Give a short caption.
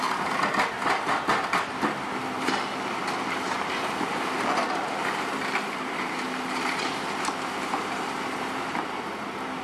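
Volvo EC 700B HR demolition excavator's diesel engine working steadily under hydraulic load while its Mantovanibenne CR 80R concrete shear crushes very hard, steel-reinforced concrete, with cracking and crunching of breaking concrete and falling rubble.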